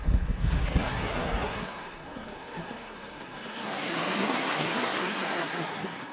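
Small waves washing onto a sandy beach, with wind rumbling on the microphone for the first couple of seconds before dying away. The surf swells louder around four to five seconds in.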